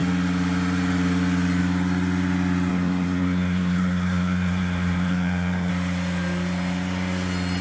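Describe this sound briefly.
Ventrac 4500Z compact tractor's Kubota diesel engine running steadily at low speed.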